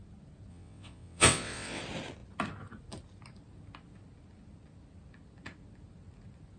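A wooden match struck on a matchbox about a second in, flaring with a short hiss that lasts under a second, with a smaller burst just after. A few faint clicks of handling follow.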